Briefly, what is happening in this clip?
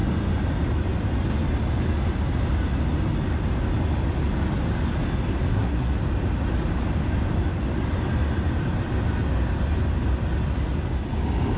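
Freight train of open wagons, hauled by two coupled Indian Railways electric locomotives, passing close by.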